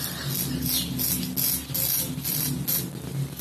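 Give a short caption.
Kamisori-style straight razor scraping through lathered beard stubble on the cheek in quick short strokes, a dry rasp with each stroke, in runs of several strokes broken by brief pauses. The shave is rough, far from the smoothness of an English straight razor.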